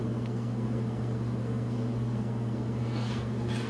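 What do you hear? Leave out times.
Steady low hum throughout.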